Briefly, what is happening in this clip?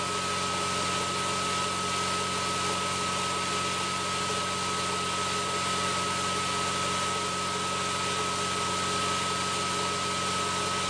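Quincy piston air compressor running steadily, with a steady high whine over the motor and pump noise, as it builds its tank pressure back up past 150 psi toward its 175 psi cut-out after air was drained.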